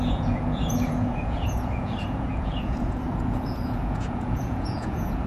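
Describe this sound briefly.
Steady distant traffic drone with a low hum, and short high chirps scattered throughout, in clusters.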